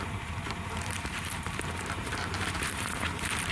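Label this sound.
footsteps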